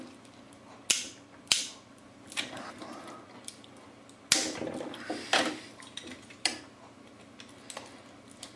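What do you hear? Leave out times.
Hard plastic clicking and snapping as the small printing tabs are pulled and pried off a freshly 3D-printed lightstand part: irregular sharp snaps among lighter ticks from handling the piece.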